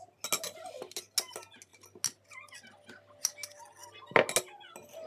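Metal fork clinking and scraping against a plate as food is picked up: a string of sharp, irregular clicks, the loudest about four seconds in.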